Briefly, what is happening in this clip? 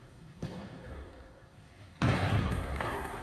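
Table tennis ball clicking off paddles and the table in quick rallies.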